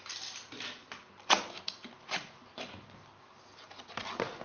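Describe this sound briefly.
A cardboard shipping box being opened by hand.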